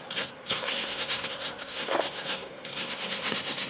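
Rapid back-and-forth scraping of a metal hand tool on a car's front wheel hub, cleaning rust off it before the wheel goes on, with a short pause about two and a half seconds in.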